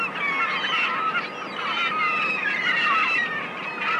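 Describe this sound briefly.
A flock of gulls calling over open water, many short overlapping cries at once, over a steady rushing noise.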